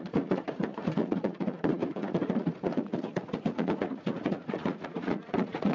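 Hail larger than golf balls pounding the outside of an airliner, heard from inside the cabin as a loud, dense, irregular barrage of hard impacts with no let-up. The strikes are damaging the aircraft.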